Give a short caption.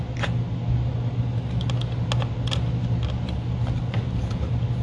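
Scattered light clicks and ticks of a small screwdriver and screws as the CPU heat sink's screws are undone on a laptop motherboard, over a steady low hum.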